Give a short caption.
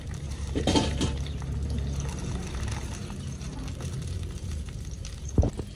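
Fish frying in oil in a pan over a wood fire, a quiet sizzle.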